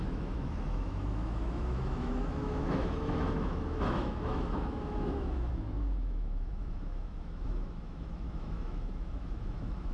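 Light truck's diesel engine and road rumble heard from inside the cab as the truck drives along. The engine note rises and then falls again in the middle, and there are a few short knocks around two and a half to three and a half seconds in.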